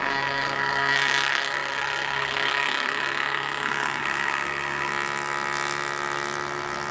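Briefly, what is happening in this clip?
Boeing 747-400 freighter's four jet engines at takeoff power, heard from afar.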